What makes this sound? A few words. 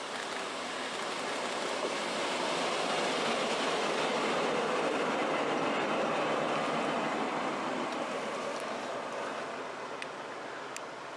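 diesel locomotive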